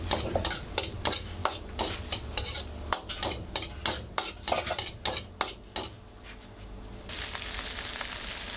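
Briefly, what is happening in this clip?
Steel ladle clanking and scraping rapidly against a steel wok as fried rice is stir-fried.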